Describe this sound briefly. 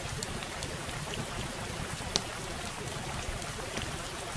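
Steady hiss over a low rumble, with scattered small clicks and crackles.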